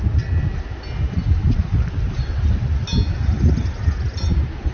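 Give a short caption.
Wind buffeting the microphone as uneven low rumbling gusts.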